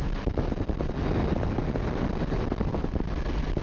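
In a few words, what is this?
wind noise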